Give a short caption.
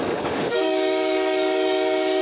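Locomotive air horn on an MLW S-12 diesel switcher, heard from inside the cab, sounding a chord in two long blasts, one short and one long: the standard North American signal for a grade crossing. Between the blasts the train's running noise fills in.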